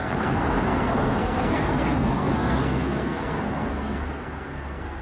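A vehicle passing by: a rushing noise that builds to its loudest about two seconds in and then fades away.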